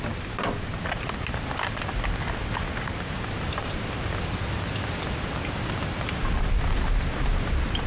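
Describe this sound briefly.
Steady rain hiss.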